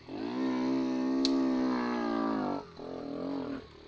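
Romet Ogar 202's single-cylinder four-stroke engine pulling under throttle on a sandy trail, with a steady note. The note dips briefly right at the start and again near the end, then falls away to a low rumble as the throttle comes off.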